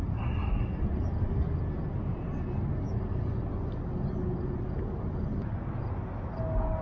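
Outdoor lakeside ambience: a steady low rumble, with faint high chirps. A steady siren-like tone with overtones comes in near the end.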